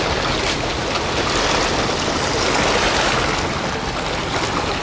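Steady wash of sea water lapping against shoreline rocks, with wind buffeting the microphone.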